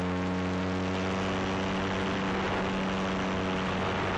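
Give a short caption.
A model airplane's engine and propeller, heard loud from a camera mounted on the plane, running steadily at high throttle on one even pitch.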